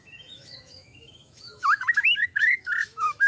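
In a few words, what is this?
shama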